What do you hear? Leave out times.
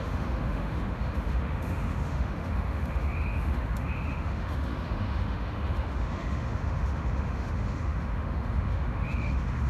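Outdoor lakeside ambience: a steady low rumble with short bird chirps now and then.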